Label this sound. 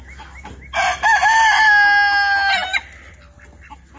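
rooster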